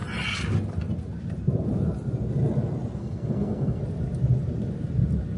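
Thunder from a passing thunderstorm, a continuous low rolling rumble, with a short higher burst of noise about half a second in.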